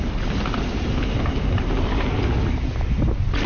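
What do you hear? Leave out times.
Wind rushing over the camera microphone as a mountain bike rolls fast down a dirt trail, with tyre noise and scattered clicks and rattles.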